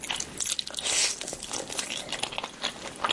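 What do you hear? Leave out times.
Biting and chewing pig's tail, gnawing the meat off the bone: a dense run of wet, crackly mouth sounds.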